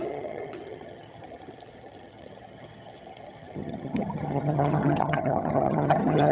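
Bubbling, gurgling water, faint at first and much louder from about three and a half seconds in, with scattered small pops.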